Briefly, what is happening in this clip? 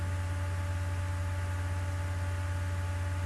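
Steady low electrical mains hum with a light hiss.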